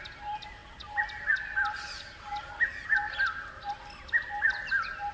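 Birds calling: a phrase of a few quick, hooked chirps repeats about every one and a half seconds, over an even run of lower notes about three times a second.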